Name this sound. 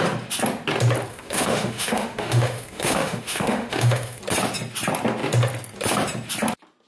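loading machine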